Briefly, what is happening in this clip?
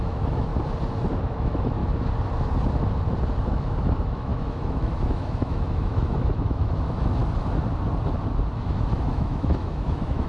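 Steady rush of wind on the microphone and road noise from a Yamaha MT-07 motorcycle cruising at around 70 mph, with the engine running evenly underneath and no gear changes or revving.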